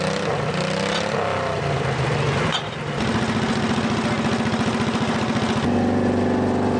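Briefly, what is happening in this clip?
Tractor engines running at a steady speed.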